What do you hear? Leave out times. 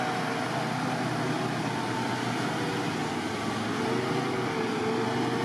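Off-road vehicle's engine running under load.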